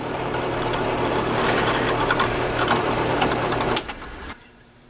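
Drill press running with a 5/16-inch twist bit cutting through a fence plate: a steady motor hum with scattered ticks from the cutting. There is a sharp click about four seconds in, and the sound stops abruptly about half a second later.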